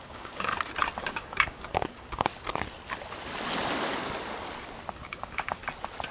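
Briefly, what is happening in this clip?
Dogs splashing about in shallow water and running, with many light jingling clicks that fit their collar tags.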